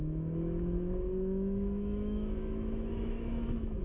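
A 270 hp Opel Astra Bertone's engine under full acceleration, heard from inside the cabin. The pitch climbs steadily as the revs rise through one gear, then drops sharply with an upshift about three and a half seconds in.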